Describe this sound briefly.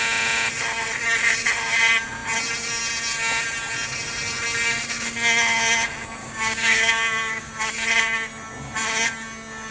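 Small hand-held rotary tool with a 1.0 mm drill bit whining as it drills a hole through a small plastic toy part.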